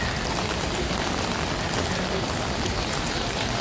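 Steady rain hiss mixed with a low rumble of city traffic on wet streets, with scattered light ticks of falling drops.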